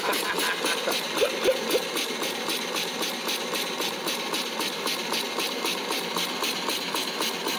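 Homemade single-cylinder steam engine with a 2-inch bore and 2-inch stroke, running on live steam at about 50 PSI. Its exhaust chuffs in a fast, even beat.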